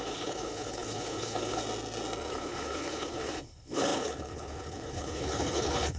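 Hand-held gas torch burning with a steady hiss as its flame heats a tube to soften it for bending; the hiss dips briefly about three and a half seconds in.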